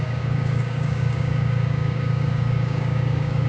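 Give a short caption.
Diode laser cutter running: a steady drone from its fans and motors, with thin steady whines above it, as the laser head makes its passes through ABS plastic.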